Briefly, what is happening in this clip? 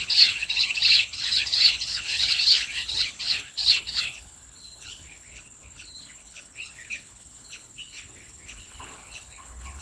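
Jungle bush quail calling: a dense chorus of rapid, high chirping notes.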